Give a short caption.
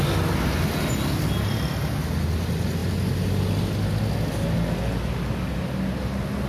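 Road traffic on a busy city street: cars and motorcycles driving past in a steady stream of engine and tyre rumble.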